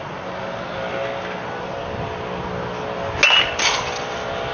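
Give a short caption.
A metal Louisville baseball bat hitting a ball off a batting tee.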